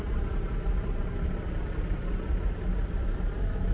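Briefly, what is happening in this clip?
Road traffic on a busy city street: cars and buses passing with a steady rumble of engines and tyres, including the running engine of a large vehicle.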